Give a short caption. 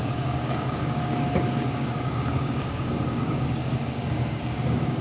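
Toilet paper converting line machinery running steadily: a dense mechanical clatter and hum with a few sharp knocks scattered through it.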